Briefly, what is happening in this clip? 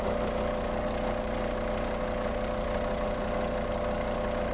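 Common-rail diesel engine idling steadily during an injector leak-off test, its injector return lines disconnected and run through clear tubing into bottles.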